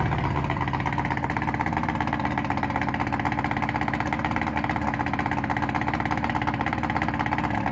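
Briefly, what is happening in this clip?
Evinrude two-stroke outboard motor running out of the water on a garden-hose flush during winterizing.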